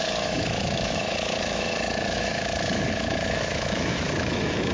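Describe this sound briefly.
Outboard motors of small fishing boats running, growing steadily louder as the boats come near, over the rush of breaking surf.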